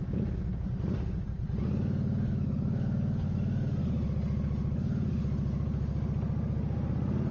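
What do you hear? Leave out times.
Motorcycle engine heard from the rider's position, revving up and easing off several times as it rides along, its pitch rising and falling with the throttle and gears.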